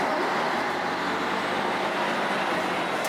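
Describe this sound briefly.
Scania L113CRB bus's diesel engine running steadily under way with a steady whine.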